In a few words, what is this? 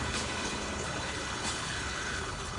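traffic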